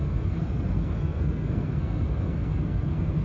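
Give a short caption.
Steady low cabin noise inside a Boeing 747-400 on final approach, from its four Rolls-Royce RB211 engines and the airflow over the wing with the flaps fully extended.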